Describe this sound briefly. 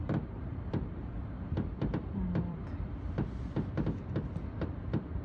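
A fireworks display going off.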